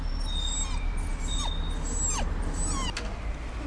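Steady low rumble of busy road traffic, with a string of short, thin, high whines and falling chirps over it.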